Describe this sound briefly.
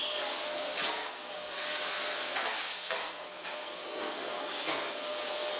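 Sawmill log-deck machinery running loudly.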